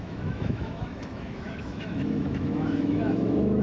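Car engine running at a drive-thru window, rising to a louder, steady note about halfway through as the car pulls forward.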